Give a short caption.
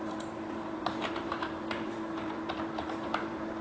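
Typing on a computer keyboard: irregular runs of keystrokes over a steady low hum.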